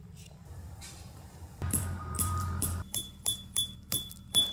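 A steel tent peg being driven into gravel: a stretch of scraping and knocks, then a run of sharp, ringing metal strikes about three a second, near the end.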